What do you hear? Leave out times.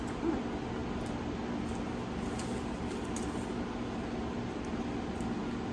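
Room heater running with a steady whooshing noise and a constant low hum, with a few faint rustles of the plastic floss bag being handled.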